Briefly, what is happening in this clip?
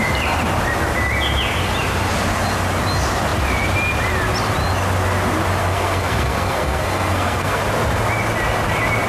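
Small birds chirping in short, scattered calls over a steady low rumble of outdoor background noise.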